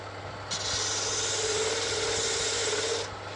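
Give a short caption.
Homemade wood lathe, driven by a single-phase 0.27 kW motor, starts and runs with a steady hum. A hand-held chisel cuts the spinning wooden blank in long scraping passes broken by short pauses.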